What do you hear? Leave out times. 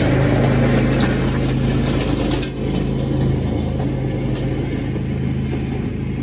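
Riding lawn mower engine running at a steady speed.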